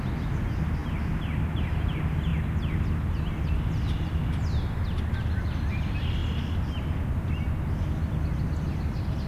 Arboretum Park Bench
free use
park field recording H6 Zoom stereo
ambient, bench, field, park, recording, trees